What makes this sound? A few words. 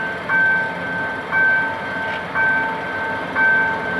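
level crossing alarm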